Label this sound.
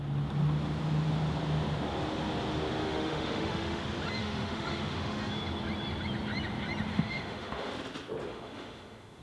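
footsteps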